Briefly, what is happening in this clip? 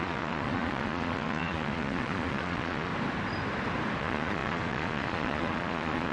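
Distant city traffic heard from high up: a steady, even hum of road noise.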